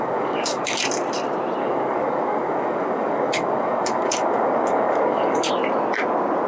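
Light scattered clicks and ticks from a plastic mesh eel trap and its spring clips being handled: a quick cluster about half a second in, then single ticks every second or so, over a faint steady hiss.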